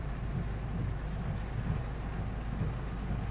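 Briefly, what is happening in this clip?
Heavy rain drumming on a car's roof and windscreen, heard from inside the car as a steady low rumble.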